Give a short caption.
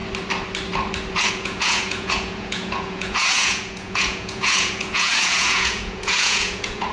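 Electric motors and plastic gearboxes of a toy stunt RC car with mecanum-style wheels whirring.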